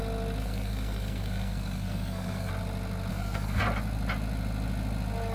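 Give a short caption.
New Holland skid steer loader's engine running steadily, with a hydraulic whine that comes and goes as the loader arms work a cedar log.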